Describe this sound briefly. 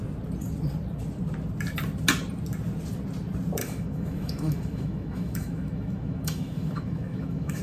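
Two people eating fried chicken with gravy: wet chewing and mouth sounds, with scattered short clicks of forks against plates.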